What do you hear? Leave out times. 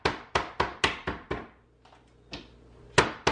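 Lemongrass stalks being pounded on a plastic cutting board with the handle of a thick kitchen knife, bruising them for a brine.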